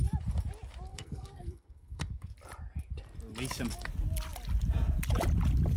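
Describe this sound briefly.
Low voices talking over a steady low rumble, with scattered sharp clicks.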